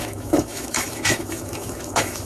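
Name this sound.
stirring utensil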